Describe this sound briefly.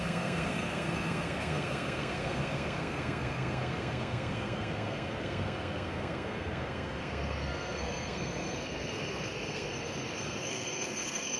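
A W7 series Shinkansen train pulls in and slows to a stop, with the rushing noise of the cars passing close by. Its motor whine falls steadily in pitch as it slows.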